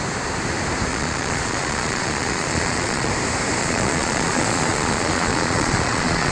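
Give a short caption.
Ocean surf breaking and washing onto a sandy beach, a steady rushing noise mixed with wind buffeting the microphone.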